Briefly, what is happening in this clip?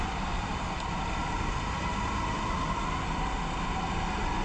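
Onboard sound of a go-kart at race pace: a steady motor note whose pitch slowly rises and falls with speed through the corners and straights, over a constant low rumble of tyres and chassis vibration.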